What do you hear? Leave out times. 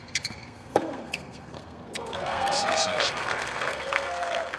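Tennis rallies on a hard court: sharp racket-on-ball strikes going back and forth, with shoe squeaks.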